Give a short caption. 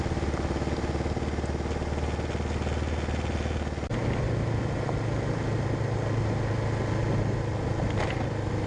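Kawasaki KLR650's single-cylinder four-stroke engine running as the motorcycle rides along a dirt track, its engine note stepping to a new pitch several times.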